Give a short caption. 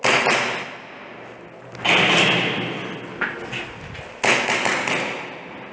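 Airsoft guns firing in a concrete hall.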